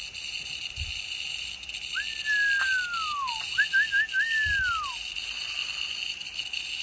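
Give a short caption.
Whistling over a steady hiss of falling water spray: first a few falling whistled glides.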